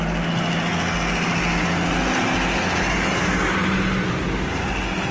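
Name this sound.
truck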